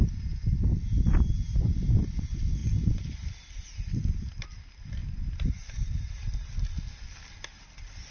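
Radio-controlled model dozer on 3D-printed plastic tracks pushing soil against a rock: an uneven low rumbling and crunching, with scattered sharp clicks. The rumbling fades off in the second half.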